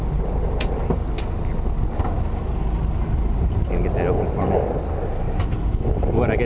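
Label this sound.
boat engine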